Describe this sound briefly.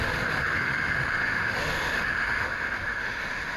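Onboard sound of a radio-controlled rock racer's electric drive, heard from a camera on the chassis.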